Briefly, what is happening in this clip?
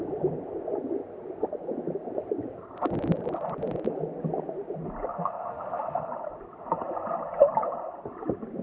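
Muffled underwater noise picked up by a GoPro in its waterproof housing, with scattered small clicks and knocks.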